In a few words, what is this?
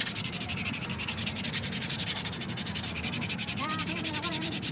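rubbing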